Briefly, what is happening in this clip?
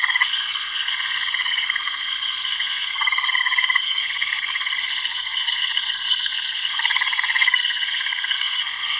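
Dense chorus of frogs in a tropical jungle soundscape: a steady high trilling.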